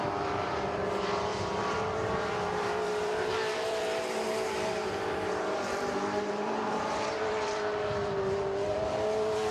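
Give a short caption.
Engines of several dirt-track race trucks running hard around the oval together. Their overlapping engine notes rise and fall as the trucks pass and go into and out of the turns.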